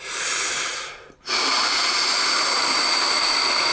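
A man breathing deliberately: a short, softer breath in, then from about a second and a half in a long, steady, louder exhale lasting nearly three seconds. This is a long slow exhale of the kind used to slow the heart rate.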